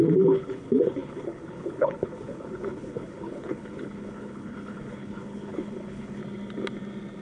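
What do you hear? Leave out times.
Muffled underwater water noise picked up by a camera below the surface: gurgling and sloshing that comes in irregular swells.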